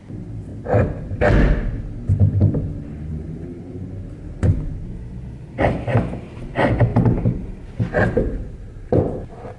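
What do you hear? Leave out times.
Aerosol spray can hissing in short bursts onto a rusty bench vise, mixed with metal knocks, clanks and rubbing as the vise parts are worked by hand.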